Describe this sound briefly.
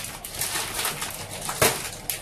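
Water in a stainless steel pot heating on an induction hob and coming to a boil: irregular crackling and popping of bubbles, with a few sharper clicks.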